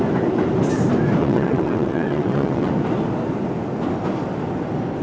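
New York City Subway 1 train at the station, a steady rumble from the cars on the rails. A short hiss comes about a second in.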